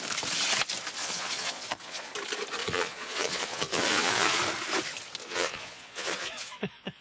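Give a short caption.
Ice crunching and cracking in a dense, irregular crackle, as from chunks of ice in the bottom of a canoe.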